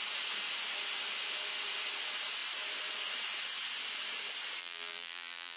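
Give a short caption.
An electric drill spinning a homemade metal cutting disc on a bolt, cutting through PVC pipe: a steady hissing rasp of the disc in the plastic.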